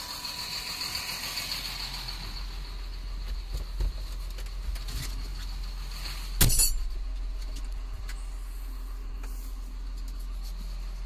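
John Deere 6620 tractor's six-cylinder diesel idling with a steady low rumble. About six and a half seconds in there is a single sharp, loud knock.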